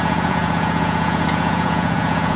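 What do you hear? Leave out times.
Wood-Mizer portable band sawmill running under power as it saws a board from a hard, ten-year-old oak cant with a carbide band blade.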